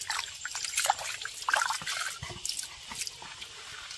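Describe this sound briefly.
Hands scrubbing and rinsing sweet potatoes in a plastic basin of water.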